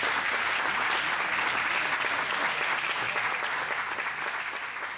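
Audience applauding steadily, beginning to die down near the end.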